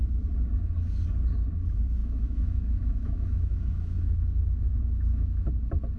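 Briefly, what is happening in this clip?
Small motorboat running at speed: a steady, loud low rumble of wind buffeting the camera microphone over the engine and water rushing past the hull.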